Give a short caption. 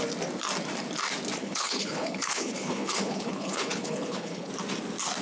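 Close-up eating sounds of raw papaya leaves and stalk being bitten and chewed.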